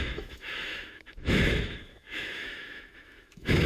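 A person breathing hard close to the microphone: loud, rough breaths about every second, the three strongest roughly two seconds apart.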